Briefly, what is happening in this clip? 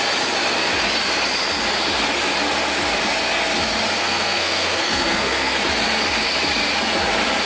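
Loud, steady roar of a running jet aircraft engine, with a faint high whine above it.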